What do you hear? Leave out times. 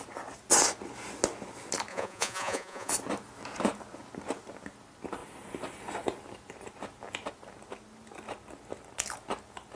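Close-miked chewing and biting of Oreo ice box cake, with crunching of the cookie layers and many irregular clicky mouth sounds.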